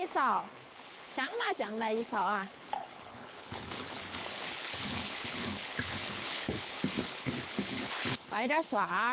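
Shredded pork sizzling in hot oil in a wok, stirred and broken apart with a wok spatula that scrapes and taps against the pan. The scraping is most frequent in the middle stretch.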